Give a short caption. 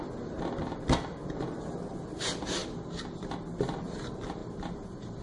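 Hands rolling a log of soft dough on a bamboo cutting board: soft rubbing with several light knocks of hands and board against the wood.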